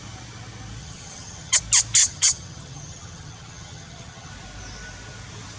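Four quick, sharp, high-pitched animal calls in a row, about one and a half seconds in, over a steady low background rumble.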